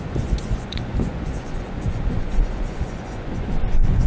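Marker pen writing on a whiteboard: a run of soft scratchy strokes as letters are written.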